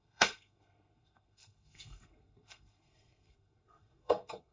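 Plastic cutting plates and a die being handled on a manual die-cutting machine: a sharp click just under half a second in, faint sliding and ticking, then two knocks in quick succession near the end.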